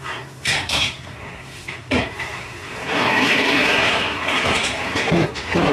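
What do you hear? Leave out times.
A heavy wooden desk being carried and manoeuvred into place.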